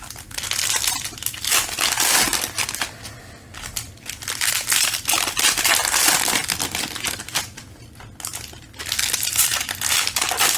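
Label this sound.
card pack wrapper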